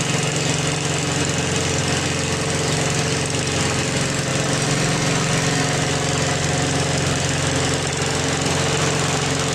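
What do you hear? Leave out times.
Petrol lawn mower's Predator single-cylinder four-stroke engine running steadily at a constant speed while the mower drives itself across the grass.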